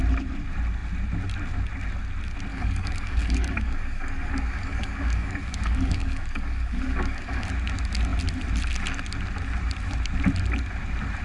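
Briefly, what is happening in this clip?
Wind buffeting a boat-mounted action camera's microphone over rushing water as a 29er skiff sails fast in strong wind, with scattered sharp ticks of spray striking the hull and camera.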